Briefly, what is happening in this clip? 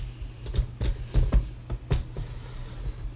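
Handling noise from the camera being moved and repositioned.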